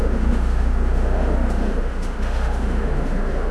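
A steady low rumble of outdoor background noise, with faint footsteps on a dirt path.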